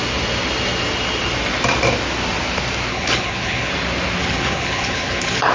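Hot air rework station blowing steadily over a laptop motherboard to desolder a faulty power IC, with a few light metallic clicks about one and a half seconds in and one sharp metal click near the end.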